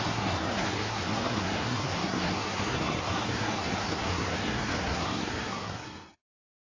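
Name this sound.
weir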